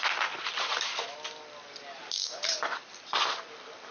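Small tools and parts being picked up and moved around during a cleanup: a string of short knocks, clicks and scrapes.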